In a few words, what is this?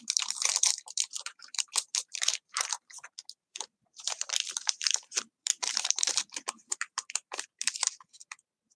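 plastic bag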